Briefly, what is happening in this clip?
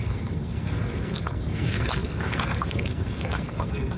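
Beach ambience.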